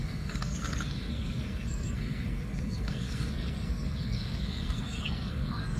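Outdoor ambience of many small birds chirping and twittering, over a steady low rumble. A brief soft sound comes just after the start.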